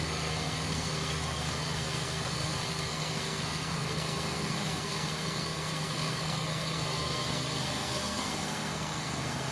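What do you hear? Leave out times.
Hitachi Zaxis 350 crawler excavator's diesel engine running steadily, a continuous low hum as the machine works.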